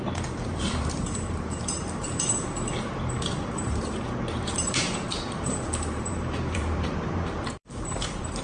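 Close-up eating sounds: a hand squishing and scooping cooked rice, chewing and mouth clicks, with heavy silver rings and bracelets clinking and jangling as the hand moves. The sound cuts out completely for a moment a little over seven seconds in.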